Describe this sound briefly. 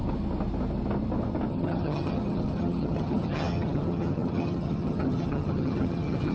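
Caterpillar D11 bulldozer's diesel engine running steadily as the machine travels, with the continuous clanking and rattling of its steel tracks.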